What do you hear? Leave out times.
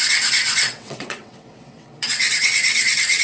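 Edge of a cut ceramic tile rubbed back and forth against an abrasive stone block by hand to round and dull it: a steady gritty scraping in four long passes, with short pauses and light knocks between them.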